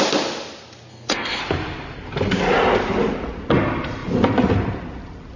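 Several quick mallet knocks on plywood, then a single loud knock, followed by wooden bumps and knocks as a plywood panel is handled and moved.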